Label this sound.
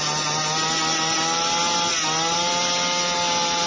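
brush cutter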